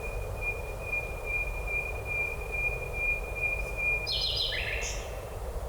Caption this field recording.
park ambience with a quite elaborated nightingale, distant traffic noise, (Sony PCM D50, DPA4060)